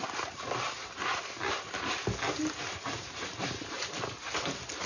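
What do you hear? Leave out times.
Plastic-covered diamond painting canvas crinkling and rustling as it is unrolled and handled, in a run of irregular crackles.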